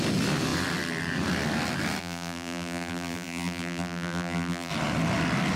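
A pack of pit bikes racing on a dirt track: many small motorcycle engines running hard together, their buzzing pitches overlapping steadily.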